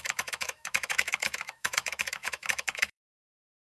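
Rapid computer keyboard typing, a quick run of keystrokes with a brief pause about halfway, stopping abruptly about three seconds in.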